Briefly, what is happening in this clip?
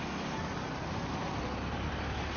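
Isuzu car-carrier truck driving past on the road, with its engine running and steady engine and road noise.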